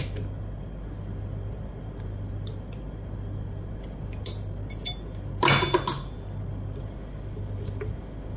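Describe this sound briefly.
Lock pick and tension wrench working the pins inside a Mul-T-Lock padlock's core: scattered small sharp metallic clicks.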